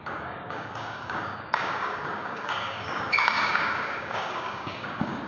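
Table tennis doubles rally: the ball clicking sharply off paddles and the table, about eight hits at an uneven pace of one to two a second.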